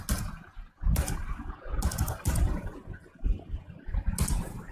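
Typing on a computer keyboard: about seven separate keystrokes with uneven pauses between them.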